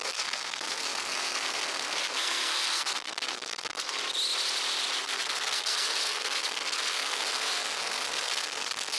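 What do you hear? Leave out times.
A rental go-kart's small engine running hard on a lap. Its note drops and climbs again several times as the driver lifts off and gets back on the throttle. Heavy rushing noise from the wind over the open kart sits on top of the engine note.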